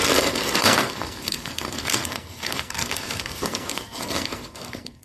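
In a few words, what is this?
packaging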